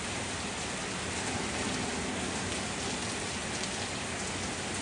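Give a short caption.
Heavy rain pouring down steadily, a dense hiss with scattered drop ticks.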